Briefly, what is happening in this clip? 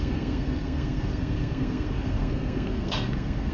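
ÖBB Cityjet (Siemens Desiro) electric train running: a steady low rumble with a faint steady hum.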